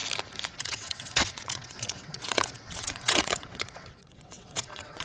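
Foil wrapper of a Panini Mosaic football card pack being torn open and crinkled by hand: an irregular run of crackles and rips, with a few louder tears in the first three seconds or so, thinning out near the end.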